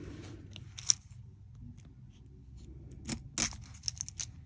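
Scattered light clicks and taps from handling a small round screw-top bead container and a pair of scissors, with a sharp click about a second in and two louder ones a little past three seconds.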